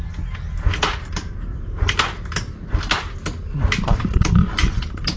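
Motor scooter being worked at as it fails to start: a run of irregular sharp clicks and knocks over a low rumble.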